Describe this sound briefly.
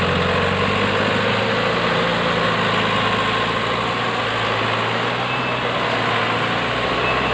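Heavy truck's engine running under load as it crawls through deep mud, its wheels churning and splashing muddy water; the engine note shifts a couple of times.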